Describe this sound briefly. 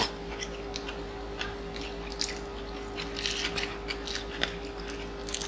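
Close-miked eating.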